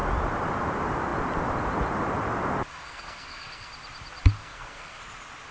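Steady outdoor rushing noise with a thump at the start. It cuts off abruptly about two and a half seconds in, dropping to near silence with faint rapid high ticking and a single sharp click about four seconds in.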